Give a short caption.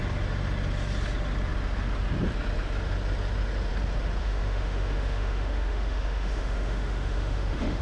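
Heavy dump truck's diesel engine running close by, a steady low rumble as the truck moves slowly.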